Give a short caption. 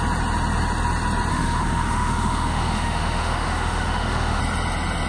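Osaka OS-4GL-1 sugarcane harvester running steadily in the field, a constant low engine drone.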